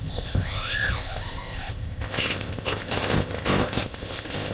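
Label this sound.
packaging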